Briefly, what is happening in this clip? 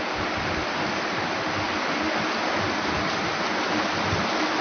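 Heavy monsoon rain pouring steadily, a dense hiss that grows gradually louder.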